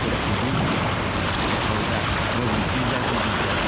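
Small waves lapping and washing gently up a sand and pebble beach: a soft, steady wash of water, with faint distant voices.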